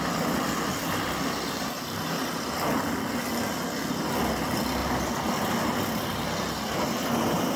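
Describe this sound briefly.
Cordless drill driving a drill-mounted metal-shear attachment, cutting lengthwise through a corrugated steel roofing panel.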